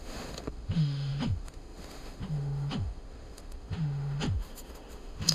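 A man's voice making short, drawn-out hesitation sounds ('aah'), each about half a second long, about one every second and a half, five in all, while he writes.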